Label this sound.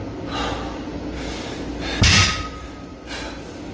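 barbell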